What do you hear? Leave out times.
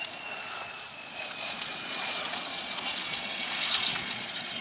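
Jet aircraft's turbofan engines whining as the aircraft passes.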